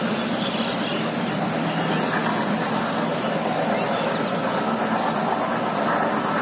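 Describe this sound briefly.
A steady low engine drone from a vehicle out of sight, with a few steady tones in the hum.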